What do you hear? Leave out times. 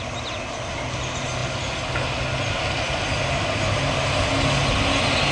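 Electric locomotive (WAP-4 class) hauling a passenger train past, a steady low hum from the locomotive with the rush of wheels on rails, growing louder as it approaches.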